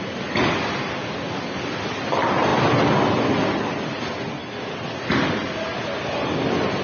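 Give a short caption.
Bowling alley lane noise: the rumble of bowling balls rolling down the wooden lanes and crashing into pins, in three swells, with a few sharp knocks between them.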